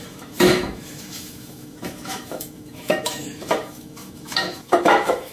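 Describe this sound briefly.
Valve cover being set down onto a Jeep engine's cylinder head and shifted into place: scattered sharp metallic knocks and clatters.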